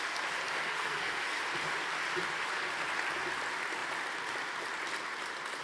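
Audience and panel applauding, a steady dense clapping that starts to fade near the end.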